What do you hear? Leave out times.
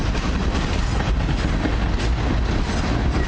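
Freight train cars rolling past close by: a loud, steady rumble and rattle of steel wheels on the rails, with fine repeated clicks.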